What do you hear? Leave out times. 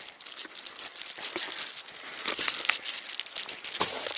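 Reflective bubble-foil insulation window covers crinkling and crackling as they are handled and pressed into a car's windows, a dense, irregular run of crackles and rustles.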